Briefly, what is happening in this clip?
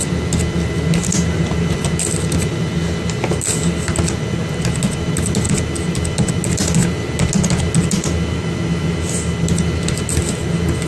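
Computer keyboard being typed on.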